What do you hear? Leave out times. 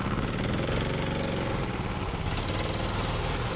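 Go-kart engine running steadily as the kart drives around the track, an even, unbroken engine drone.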